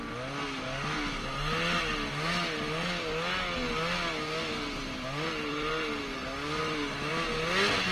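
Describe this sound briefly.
Aerocharger-turbocharged 2014 Ski-doo XM Freeride snowmobile engine running hard, its revs rising and falling continually as the throttle is worked through powder.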